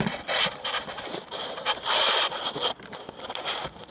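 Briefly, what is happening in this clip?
Handling noise from a phone being propped up as a camera on a kitchen counter.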